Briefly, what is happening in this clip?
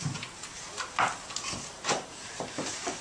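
Thick reinforced pond liner (Dura-Skrim) rustling and crinkling as it is smoothed and lined up along the trough's plywood edge, in several short crackles.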